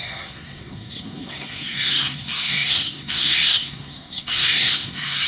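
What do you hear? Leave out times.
Birds calling and chirping.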